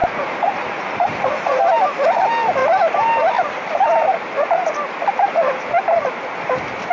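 A flock of waterfowl calling: many short honking calls overlapping over a continuous chorus of more distant calls.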